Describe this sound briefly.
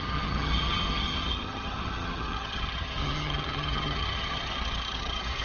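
Vespa scooter engines running in a group ride, the pitch climbing repeatedly as the riders accelerate and dropping back between gears.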